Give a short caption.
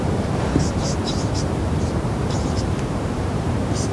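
Marker pen writing on a whiteboard.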